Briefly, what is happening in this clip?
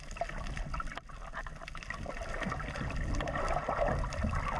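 Water sloshing and gurgling around a camera held underwater, with a muffled, uneven rushing as it moves through the water near the surface.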